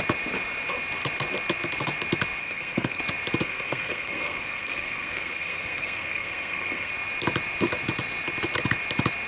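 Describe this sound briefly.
Computer keyboard typed on with very long fingernails.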